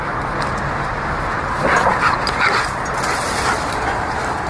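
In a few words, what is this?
dog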